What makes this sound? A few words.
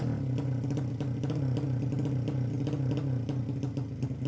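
motorcycle engine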